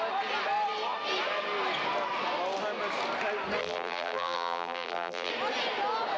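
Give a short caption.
Gymnasium crowd shouting and cheering without a break, with a basketball being dribbled on the hardwood court.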